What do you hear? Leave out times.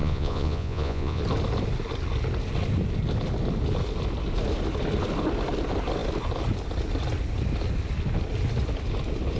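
Wind buffeting a helmet or chest-mounted GoPro Hero 9's microphone as a mountain bike descends fast, with the tyres rolling over a rough dirt trail and a steady run of small knocks and rattles from the bike.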